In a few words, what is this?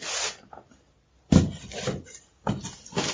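cardboard box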